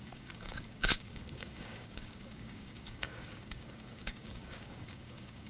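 Small screws and a metal CPU water-block mounting plate being handled: scattered light clicks and ticks, the loudest about a second in.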